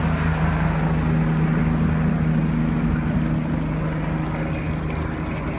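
Helicopter flying away after lifting off, its steady rotor and engine drone slowly growing fainter as it recedes.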